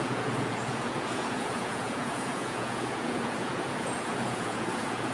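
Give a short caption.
Steady hiss of classroom background noise.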